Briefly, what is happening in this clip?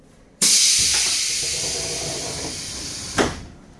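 Pneumatic doors of a 485 series train carriage opening at a station stop.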